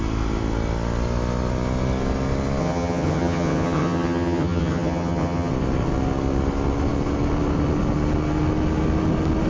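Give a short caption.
2017 KTM 250 Duke's single-cylinder engine accelerating through the gears.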